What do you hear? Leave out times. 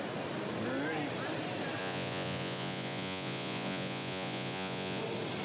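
Two faucets running steadily into tall glass cylinders, one through a 2.2 gallons-per-minute aerator and one through a 1.0 gallons-per-minute low-flow aerator, making a continuous splashing hiss.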